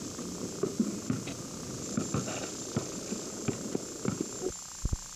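Basketball bouncing on a paved driveway: a string of irregular thumps, closer together after the middle, under a steady high-pitched hiss from the camcorder recording.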